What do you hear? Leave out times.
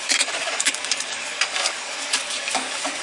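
Metal clinks, taps and rattles of hand tools and fittings against a bandsaw's steel base while a wheel kit is fitted, coming in irregular clusters of quick clicks with pauses between.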